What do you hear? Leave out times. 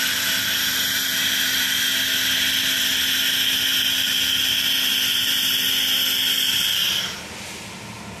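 LCW1500 handheld fiber laser stripping rust from a steel tube: a loud, steady hiss with a high buzzing band and a low steady tone.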